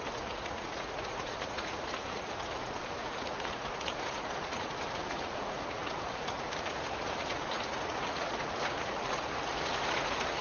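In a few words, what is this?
rain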